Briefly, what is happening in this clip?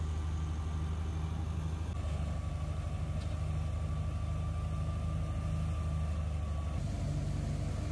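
A tractor-driven wheat thresher running steadily.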